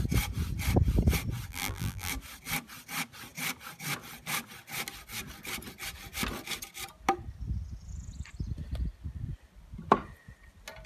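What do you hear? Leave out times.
Handsaw cutting through a thick pressure-treated timber by hand.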